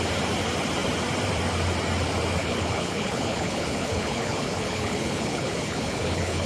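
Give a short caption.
Steady rushing roar of several waterfalls pouring into a pool, with a low rumble that comes and goes.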